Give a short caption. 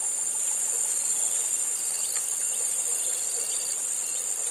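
Steady high-pitched chorus of insects.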